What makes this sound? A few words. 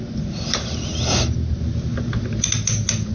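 ratchet wrench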